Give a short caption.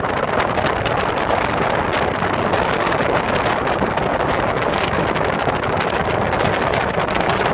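Steady rushing noise of 4x4 vehicles driving and wind on the microphone, unbroken throughout with no clear engine note.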